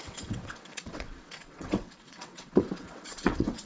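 Footsteps crunching and scuffing over loose rock slabs and dry leaf litter, with irregular clicks and clatters.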